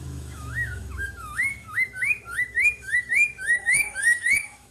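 Chinese hwamei (poksay mandarin) singing a fast run of about a dozen loud, clear whistled notes, each swooping up and down. The notes come three to four a second and stop shortly before the end.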